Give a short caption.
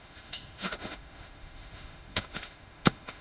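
A small hand shovel digging into soil.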